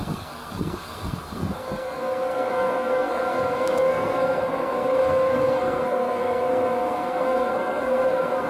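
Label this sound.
machine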